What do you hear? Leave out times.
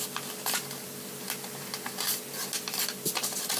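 A sheet of origami paper rustling and crackling as it is folded and creased by hand, in irregular clusters of small crisp clicks, over a faint steady hum.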